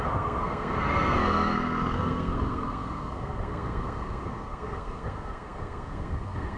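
Road and wind noise of a bicycle moving along a roadside, with a passing lorry's engine swelling about one and a half seconds in and then fading away.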